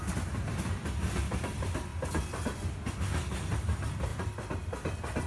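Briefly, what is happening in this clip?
Norfolk Southern coal train's coal cars rolling past close by: a steady low rumble with the clack of wheels over the rail joints.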